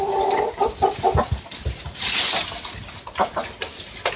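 A hen clucking quietly, one low steady call for about a second and a half, followed near the middle by a brief rustle and a few faint clicks.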